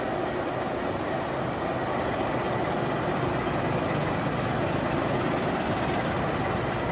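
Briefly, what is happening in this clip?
CC 206 diesel-electric locomotive moving slowly with its train, engine and wheel noise a steady rumble.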